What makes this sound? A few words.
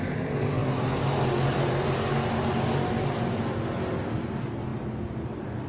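race car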